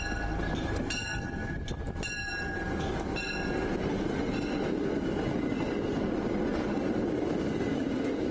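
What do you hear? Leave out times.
MBTA commuter rail train pulling into the station.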